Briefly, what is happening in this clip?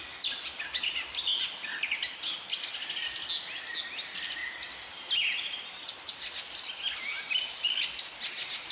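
Small birds chirping and twittering continuously in quick, high notes.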